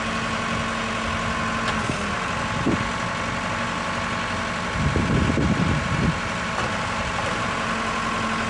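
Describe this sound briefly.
Case 580 backhoe loader's diesel engine running steadily as the backhoe arm is worked, a higher hum swelling in three stretches under hydraulic load.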